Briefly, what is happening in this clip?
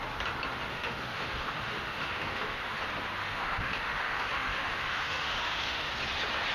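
Heavy rain and wind of a thunderstorm.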